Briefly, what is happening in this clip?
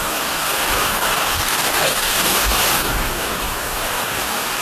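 Wind buffeting the microphone over the rush and slap of waves along the hulls of a sailing trimaran in a strong breeze. The noise swells and eases in surges.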